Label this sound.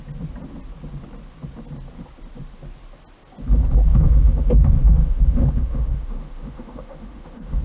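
kayak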